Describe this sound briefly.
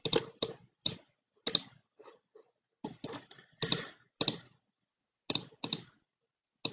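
Computer mouse clicking.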